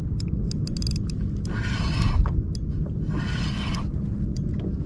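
Spinning reel being cranked against a hooked fish: spells of gear whirring with quick clicks, over a steady low rumble.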